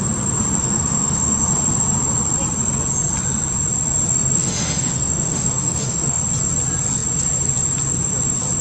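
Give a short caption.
Insects singing in one steady, high-pitched tone over a low, steady rumble.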